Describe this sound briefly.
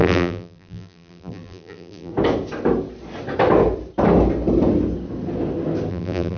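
Pool balls on a coin-operated bar-box pool table over several shots: sharp clicks of the cue striking the cue ball and balls clacking together and off the cushions, with pocketed balls dropping and rolling through the table's ball return.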